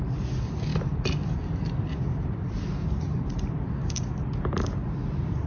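A few sharp small plastic clicks and light taps, the loudest about three and a half seconds in, from a hand working a key-fob remote and handling remote-controlled dice on a felt table, over a steady low hum.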